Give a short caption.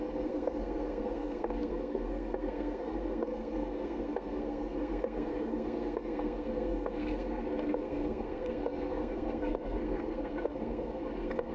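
Bicycle riding on a paved road: a steady, muffled rumble of tyres and frame vibration, crossed by light ticks that come at a regular rate.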